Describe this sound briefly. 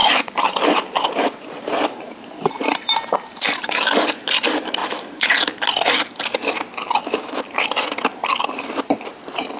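A person chewing mouthfuls of soft, powdery white ice: dense, crackly crunching that comes in runs, with short pauses between mouthfuls.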